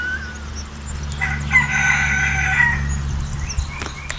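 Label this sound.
rooster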